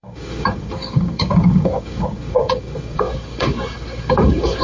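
Wooden spoon stirring chopped onion in oil in a non-stick pot, giving irregular light knocks and scrapes against the pan.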